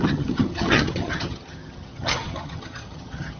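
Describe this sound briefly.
Shiba Inu dogs whimpering briefly while playing in deep snow.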